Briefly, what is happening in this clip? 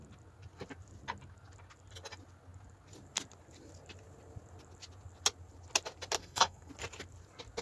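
Scattered sharp clicks and knocks of handling as a small woofer driver is fitted into the plastic housing of a cylindrical Bluetooth speaker.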